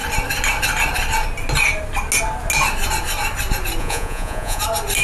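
A metal spoon stirring a wet mix of chopped garlic, parsley and olive oil in a ceramic mug, scraping and clinking against the mug's sides in quick, irregular strokes.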